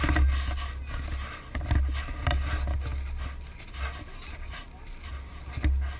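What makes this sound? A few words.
dog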